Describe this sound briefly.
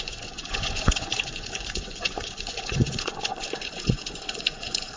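Underwater sound of the sea picked up by a submerged camera: a continuous watery rush crowded with small crackling clicks.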